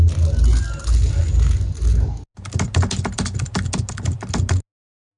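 Dry dyed rice grains being sprinkled, a rapid patter of tiny clicks starting about halfway through and cutting off suddenly near the end; before it, only a low rumble.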